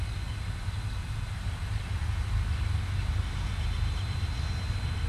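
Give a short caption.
A steady, low engine-like rumble, with a few faint steady high tones above it.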